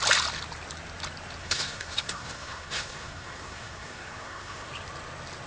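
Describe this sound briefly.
Bare feet stepping through shallow water and mud, with irregular quiet splashes and squelches.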